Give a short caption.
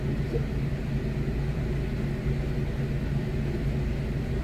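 Volvo D8K six-cylinder diesel engine of an articulated Volvo B8RLEA city bus, running with a steady low drone, heard from inside the passenger cabin.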